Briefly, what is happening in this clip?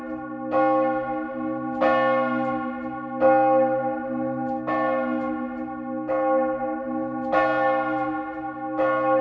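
Large church bell swinging in full peal at a high swing angle.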